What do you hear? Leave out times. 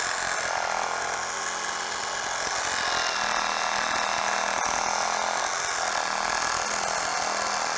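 Ryobi compact one-handed cordless reciprocating saw cutting steadily through a limb about 3 inches thick with a pruning blade, run under heavy pressure. Its motor keeps going without bogging down.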